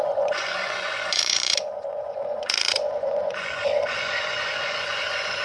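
Huina remote-control excavator's small electric motors and plastic-and-metal gearboxes whirring as the boom and bucket move, over a steady motor hum. Two louder bursts of gear noise come about a second in and about two and a half seconds in.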